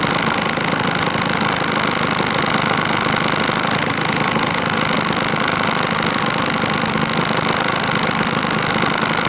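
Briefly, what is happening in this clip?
Several two-stroke scooter engines idling together, a steady, unbroken running sound.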